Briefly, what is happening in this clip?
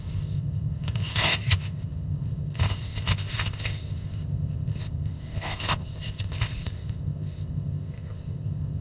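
Tarot cards being shuffled and handled.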